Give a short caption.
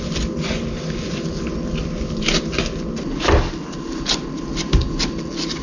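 Gloved hands handling and pressing soft potato dough into a frying pan: a dense run of rapid crackling clicks from the disposable gloves and dough.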